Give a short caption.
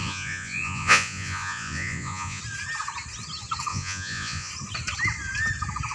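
Birds chirping over and over in short, quick rising notes.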